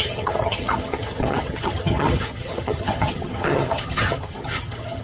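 Scattered light knocks and clatter over a low background, the loudest about two seconds in and again just before four seconds in.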